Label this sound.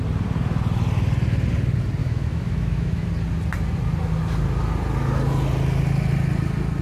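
vehicle engine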